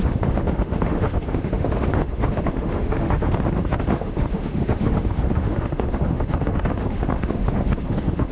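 Heavy wind buffeting on the microphone held out of a moving train's carriage window, over the steady running noise of the train on the track.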